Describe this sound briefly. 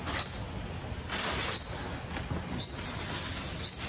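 Kraft packing paper crinkling and rustling as it is pulled out of a cardboard box.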